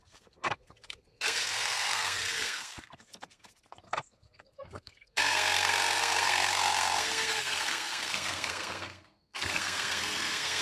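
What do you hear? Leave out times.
Electric jigsaw cutting through PVC pipe in four runs: two short bursts.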